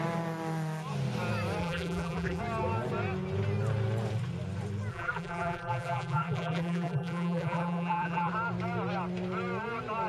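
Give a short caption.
Several folkrace cars' engines racing flat out, revving and changing gear so that their pitch keeps climbing and dropping, several engines overlapping.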